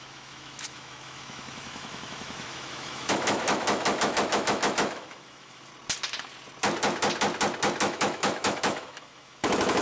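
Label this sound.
gunfire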